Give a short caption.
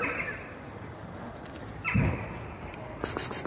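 Crows cawing several times over an outdoor background.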